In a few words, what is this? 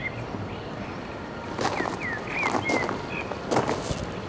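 bird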